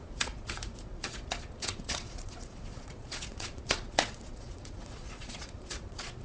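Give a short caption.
A tarot deck being shuffled by hand overhand-style: a faint, irregular patter of soft card clicks and slides.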